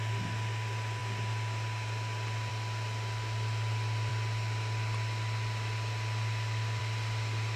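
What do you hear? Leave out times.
Ender 3 V2 3D printer running a first-layer print: a steady fan hum with a hiss.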